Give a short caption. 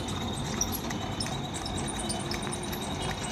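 Steady mechanical running noise with many light clicks and rattles and a thin high whine: a three-phase electric motor straining to turn a belt-coupled gearbox and stationary diesel engine, a load too heavy for the motor.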